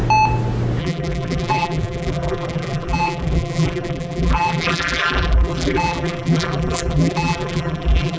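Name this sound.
patient monitor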